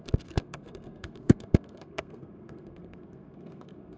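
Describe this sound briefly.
Irregular keystrokes and clicks on a computer keyboard, typing in short bursts with pauses, over a faint steady hum.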